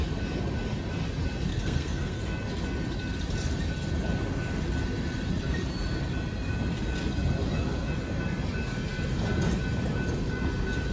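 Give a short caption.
Union Pacific coal train's open-top cars rolling steadily past: a continuous rumble of wheels on rail with some clickety-clack.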